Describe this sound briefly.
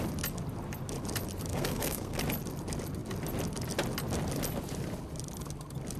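Renault Oroch pickup driving on a rough dirt road: steady engine and road noise inside the cab, with frequent short knocks and rattles from the body and stones under the tyres.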